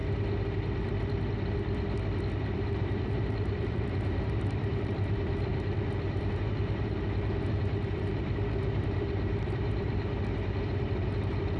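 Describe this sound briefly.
Steady heavy engine noise as a tracked grapple yarder crawls slowly up onto a landing barge's deck.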